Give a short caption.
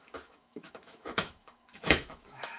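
Cardboard shipping box being opened: irregular clicks, crackles and rustles of packing tape being cut and pulled and cardboard flaps being handled, with a few sharper knocks.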